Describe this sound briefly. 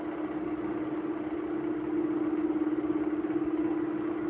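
Motorcycle engine running at a steady speed while riding, one unchanging note under road and wind noise.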